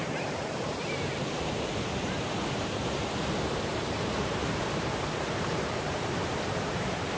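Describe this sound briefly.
Waterfall pouring over a rock ledge into a shallow stream: a steady, unbroken rush of falling water.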